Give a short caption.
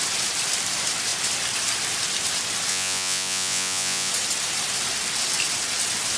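Heavy storm downpour pelting the ground and vehicles: a steady, dense hiss with many small sharp hits.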